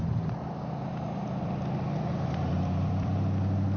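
Pickup truck towing a horse trailer, its engine running steadily as it drives along a road, the engine note growing stronger about two and a half seconds in as it comes closer.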